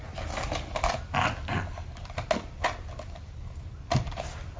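Hard plastic dinosaur toy figures being handled, giving irregular clicks and clacks, with a louder knock near the end.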